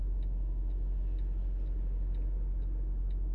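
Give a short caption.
Steady low engine idle hum heard inside a stopped car's cabin.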